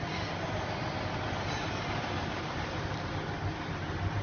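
Semi-truck tractor's diesel engine running as it rolls slowly past, a steady low rumble.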